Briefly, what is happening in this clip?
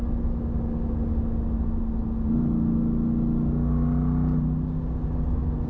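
Ram TRX's 6.2-litre supercharged V8 and its exhaust under throttle, over a deep rumble.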